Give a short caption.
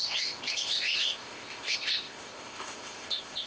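Barn swallows twittering: quick, high chirps in three bouts.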